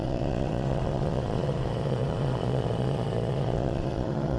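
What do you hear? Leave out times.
Yamaha 40 hp outboard motor driving the boat at steady speed, with water rushing and spraying from the propeller wash and hull.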